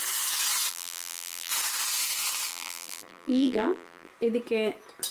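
Hot-oil tempering of cumin, green chillies and curry leaves poured into a pot of boiling water, sizzling loudly for about three seconds and then dying away. A voice speaks in the last two seconds.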